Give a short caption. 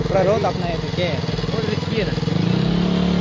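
KTM RC sports bike's single-cylinder engine running in a low gear over a rutted mud track.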